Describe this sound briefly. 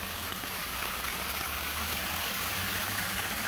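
Rain and stormwater runoff cascading down stone park steps in a loud, even rush.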